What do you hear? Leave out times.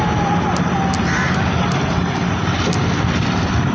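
Crows cawing a few times, the calls spaced apart, over a steady background hum of road traffic.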